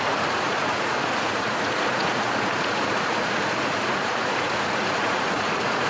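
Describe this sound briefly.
A creek running full, with a steady rush of water spilling over small drops.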